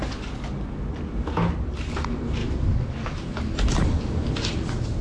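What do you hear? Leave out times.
Handling knocks and clicks from a small camera-carrying FPV drone being carried and set down on the floor.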